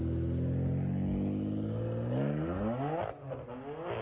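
BMW M4's twin-turbo straight-six engine held at steady high revs, then climbing steeply in pitch before cutting off abruptly a little over three seconds in. After the cut it runs on, rougher and lower.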